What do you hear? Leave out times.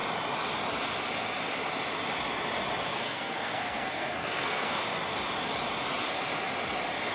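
Handheld blow torch burning at full flame: a steady, loud hiss.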